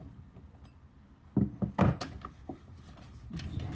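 Knocks and clatter of the pole pruner's metal shaft and plastic powerhead being handled on a wooden workbench. A sharp knock about two seconds in is the loudest, with a few lighter taps around it and a short rubbing noise near the end.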